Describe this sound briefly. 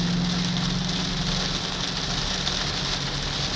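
Heavy rain beating on a Ford Mustang Bullitt and hissing under its tyres on the wet highway, heard from inside the cabin. The 4.6-litre V8 hums steadily underneath as the car cruises.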